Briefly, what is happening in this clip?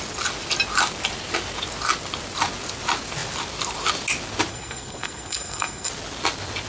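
A person chewing crispy bacon close to the microphone, with irregular crunching bites.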